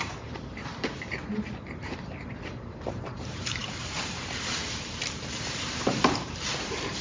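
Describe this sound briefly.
Eating and food-handling sounds: a plastic sauce packet being squeezed out over a fried chicken sandwich.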